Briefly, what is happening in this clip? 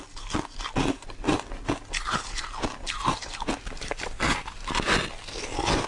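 Foam ice being bitten and chewed: a continuous run of crisp, irregular crunches.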